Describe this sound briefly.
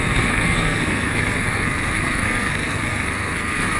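Yamaha Ténéré motorcycle riding at a steady pace, its engine running under a strong rush of wind on the microphone.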